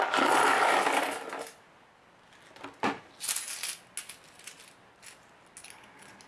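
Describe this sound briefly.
Loose coins clattering inside a plastic snap-lid box as it is opened and tipped, with sharp plastic clicks from the lid.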